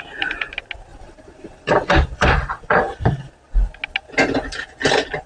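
Hard plastic cylindrical-cell holder brackets knocking and clicking as they are handled and set down on a countertop: a handful of separate knocks, the loudest about two seconds in.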